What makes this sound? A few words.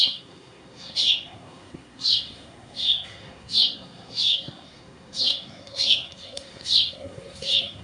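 squirrel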